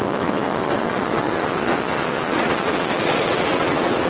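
Ocean surf breaking and washing up the sand: a steady rushing wash of water.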